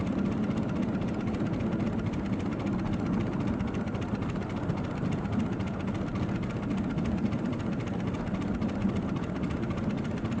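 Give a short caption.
7.5-inch gauge ride-on miniature train running along the track: a steady rumble of the wheels on the rails and the locomotive working.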